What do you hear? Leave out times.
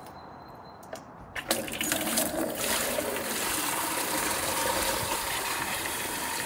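Water from a garden hose splashing into a plastic bucket as it fills.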